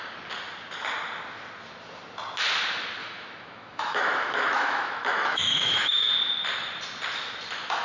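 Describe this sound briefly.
Table tennis ball being hit back and forth with paddles and bouncing on the table in rallies, a run of sharp clicks with short ringing tones. Between the rallies come pauses and looser clusters of lighter ticks.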